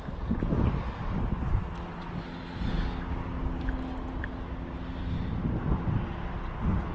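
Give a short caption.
Wind gusting across an action camera's microphone, a rough, uneven low rumble, with a few short knocks from handling the rod and camera.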